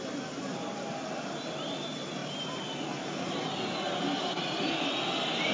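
Steady noise of a large football stadium crowd, heard through an old television broadcast's sound. A man's voice comes in right at the end.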